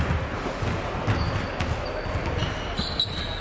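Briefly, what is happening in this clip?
Basketballs bouncing on a hardwood gym floor, with repeated dribbling bounces, and people's voices in the background of a large indoor hall.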